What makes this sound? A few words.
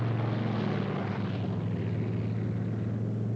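aircraft engine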